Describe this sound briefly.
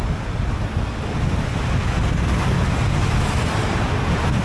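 Steady low rumble of a car driving on city streets, engine and tyre noise.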